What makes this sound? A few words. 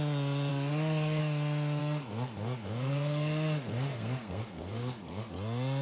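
chainsaw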